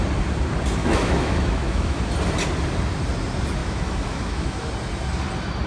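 R68A subway train running past the platform without stopping: a steady rumble of wheels on rail, with a few sharp clicks, slowly easing off toward the end.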